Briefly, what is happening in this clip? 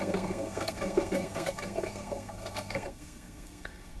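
Vintage Singer electric sewing machine stitching slowly, its motor humming under a fast irregular ticking of the needle mechanism.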